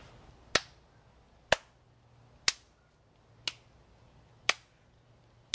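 Slow, sharp hand claps: five single claps about a second apart, then two in quick succession near the end.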